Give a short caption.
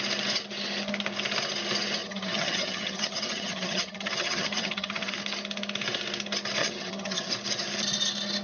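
Burt wood lathe spinning a large log while a gouge cuts into it. There is a steady hum, a dense rush of cutting noise, and frequent irregular knocks as the tool meets the turning wood.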